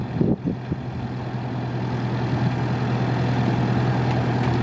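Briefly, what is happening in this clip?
Engine of a small open-engined dump truck running, its note steady for long stretches and changing as the truck tips its bed to dump soil.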